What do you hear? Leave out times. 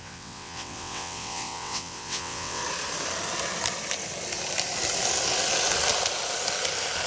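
Greenmax N-gauge Kintetsu 12410 series model train running on TOMIX canted track: a steady rolling whir of wheels and motor with scattered sharp clicks at the rail joints.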